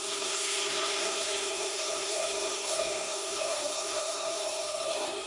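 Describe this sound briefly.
Bench drill press motor running with a steady whine while a small hole saw cuts down through about a centimetre of old pine.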